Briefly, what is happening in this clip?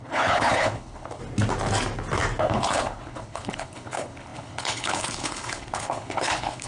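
A sealed trading-card box being opened by hand: faint clicks of cards being handled.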